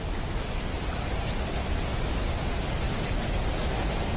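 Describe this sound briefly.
Common wood pigeon singing.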